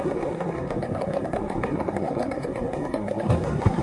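A steady engine hum with faint steady tones, broken by a couple of light knocks about three and a half seconds in.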